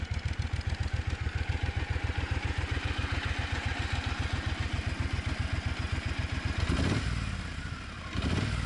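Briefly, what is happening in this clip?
2015 Triumph Thunderbird Commander's 1700cc parallel-twin engine with its stock exhaust, idling with an even pulse.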